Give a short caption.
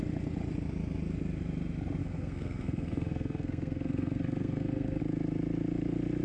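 Dirt bike engine running under way, its pitch rising and falling with the throttle, with several brief dips in revs along the way.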